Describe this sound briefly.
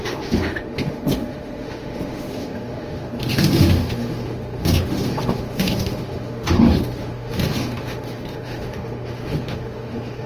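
Water running into a bathtub while shampoo-lathered hair is scrubbed by hand, with irregular wet splashes and rubbing, a few of them louder.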